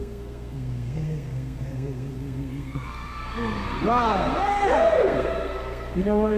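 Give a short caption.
Male vocal group singing a cappella in harmony.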